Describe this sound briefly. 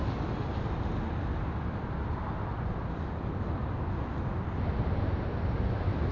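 Steady traffic noise, an even low rumble with hiss, as a 2022 Lexus NX 350h hybrid SUV rolls slowly by on its nearly silent hybrid drive.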